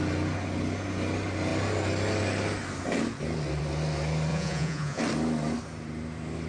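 Heavy truck's diesel engine running under load, heard from inside the cab. Twice, about three and five seconds in, the engine note dips briefly and changes pitch.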